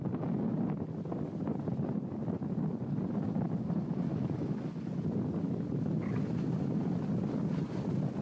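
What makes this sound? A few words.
wind noise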